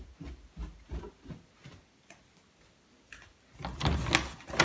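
Soft footsteps on carpet, about three a second, then a doorknob turned and the door opened near the end, with two sharp latch clicks.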